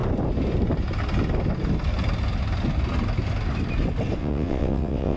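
HMT 3522 tractor's three-cylinder diesel engine running as the tractor drives off pulling its trolley. The sound cuts off suddenly near the end.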